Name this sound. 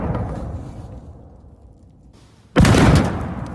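cannon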